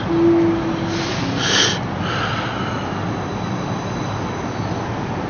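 Two short breathy snorts about two seconds apart, with a brief steady tone lasting about a second between them, over a steady low background hum.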